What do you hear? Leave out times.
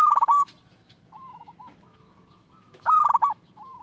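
Zebra dove (perkutut) cooing.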